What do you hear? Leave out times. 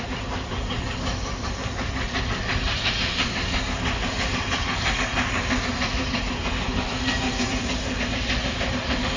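Small 3 ft narrow-gauge steam locomotive working along the track with a hiss of steam, growing steadily louder as it approaches.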